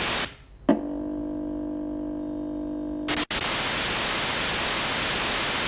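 Loud, steady hiss of recording static. About half a second in it breaks off: a click, then a couple of seconds of steady electrical hum, then a short dropout and the hiss again.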